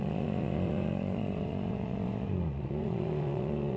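Single-cylinder four-stroke engine of a Suzuki Satria FU motorcycle, bored up to 200cc, running steadily under way. About two and a half seconds in, the engine note dips briefly, then picks up again.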